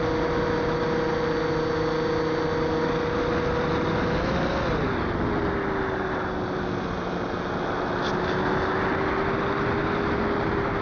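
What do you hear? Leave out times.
Onboard sound of a Dynam Hawk Sky electric RC plane in flight, with heavy wind rush.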